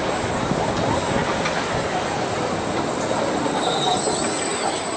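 Vekoma motorbike launch coaster train rolling along its steel track, a steady noise of wheels running on the rails.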